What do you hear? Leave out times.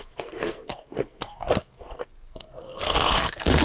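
Close-miked biting and chewing of soft shaved ice: steady wet crunching and crackling, with a few louder bouts of crunching spread through.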